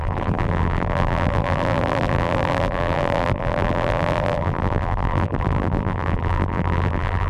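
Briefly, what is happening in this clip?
Mini Clubman R55 on its stock exhaust, driven on the road.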